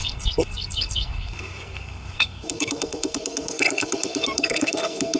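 A hammer tapping rapidly on a metal ground stake, about seven quick strikes a second starting about halfway through, with the metal ringing on at a steady pitch under the strikes.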